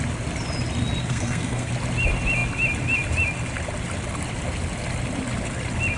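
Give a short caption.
A rocky stream rushing steadily over rapids.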